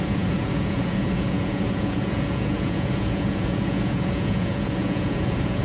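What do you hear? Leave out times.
Steady machine hum over a low rumble, a motor or engine running at constant speed.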